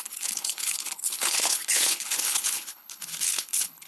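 Packaging crinkling and rustling in the hands as a sealed cardboard cosmetics box is unwrapped and opened, loudest and busiest about one and a half seconds in.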